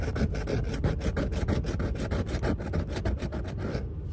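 A coin scratching the coating off a scratch-off lottery ticket in rapid back-and-forth strokes, about ten a second, stopping about four seconds in.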